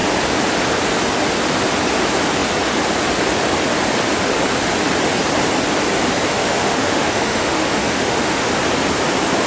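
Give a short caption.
Waterfall rushing: a steady, even roar of falling water.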